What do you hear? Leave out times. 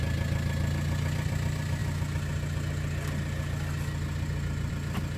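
Car engine idling steadily, heard from inside the cabin.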